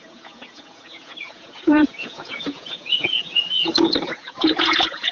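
Farmyard birds chirping and calling in short bursts, with a brief human call about one and a half seconds in.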